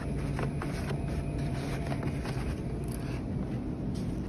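A cardboard egg carton handled in a wire shopping cart: a few light clicks and taps, over a steady low rumble.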